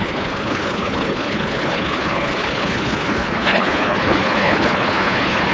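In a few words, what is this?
traffic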